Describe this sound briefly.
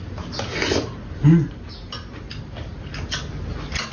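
Metal spoons and chopsticks clinking and scraping against bowls while eating.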